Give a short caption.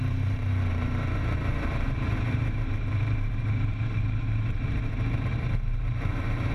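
Inline-four sport-bike engine running under way, heard from the bike itself, its note falling and rising as the rider rolls off and back on the throttle through a string of curves.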